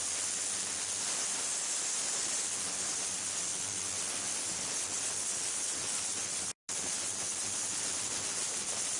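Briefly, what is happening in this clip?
Ultrasonic cleaning tank running with its transducers driving the water: a steady hiss of cavitating, churning liquid with a constant high-pitched whine above it and a low hum beneath.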